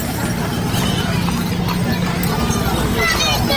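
Horses' hooves clip-clopping on a paved road as decorated horses and a horse-drawn carriage walk past, over the chatter of voices.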